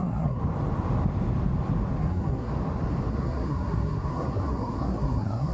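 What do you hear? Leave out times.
A car driving at a steady speed: constant road and wind noise that does not change.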